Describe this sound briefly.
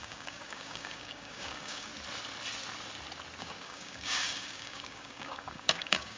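Tom yum soup boiling in a steel wok over a wood fire, bubbling steadily with small pops and crackles.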